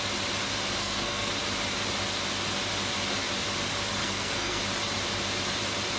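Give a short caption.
Water rushing steadily through the meter and filling line into a 20-litre bottle during a calibration refill.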